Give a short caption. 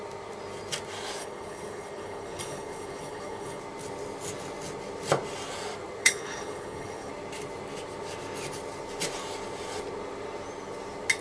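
Chef's knife sawing through a tomato on a bamboo cutting board, with a few sharp taps as the blade meets the board.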